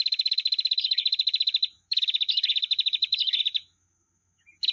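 Female prinia (prenjak) giving its long 'tir' trill: a fast, even rattle of high chips, about fifteen a second. Two trills of about two seconds each run with a brief break between them, and after a pause of about a second a third begins near the end.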